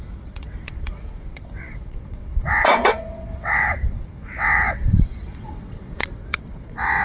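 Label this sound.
crow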